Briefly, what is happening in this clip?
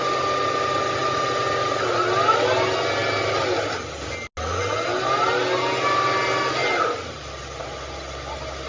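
Doosan crawler excavator running, a steady low engine hum under whining tones that rise and fall.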